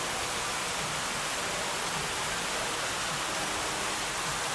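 Steady rush of splashing water from an indoor fountain and water wall.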